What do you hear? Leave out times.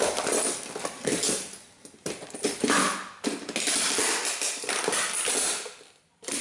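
Chunky-soled platform boots pressing down on and stomping a model Bugatti toy car, its body cracking and creaking under the weight and broken pieces rattling. It comes in irregular bursts with short pauses between them.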